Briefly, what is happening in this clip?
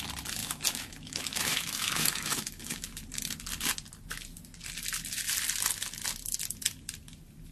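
Crinkling and rustling of a plastic piping bag squeezed by hand as fluffy slime is pressed out of its tip, mixed with the slime's soft crackling squish.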